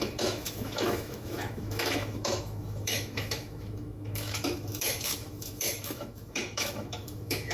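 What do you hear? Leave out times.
Irregular metal clinks and knocks of a wrench working the rear axle carrier bolts on a 110cc Chinese ATV while the drive chain is being tensioned. A faint steady low hum runs underneath.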